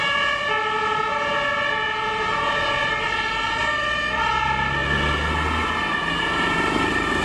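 German fire-engine two-tone siren (Martinshorn) on hook-lift trucks responding with blue lights, switching back and forth between two pitches. A low vehicle rumble rises underneath about four seconds in and fades a second and a half later.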